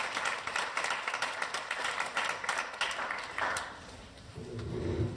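Audience applause, many hands clapping, dying away about four seconds in, then a brief low muffled sound.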